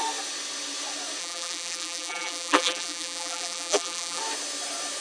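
Kingroon KP3S 3D printer running auto bed levelling with its 3D Touch probe: a faint steady whir of motors and fan as the head and bed move between probe points, with two sharp clicks, one near the middle and another about a second later.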